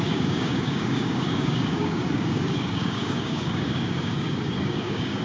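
Steady low rumble of outdoor background noise, with a faint high hiss above it.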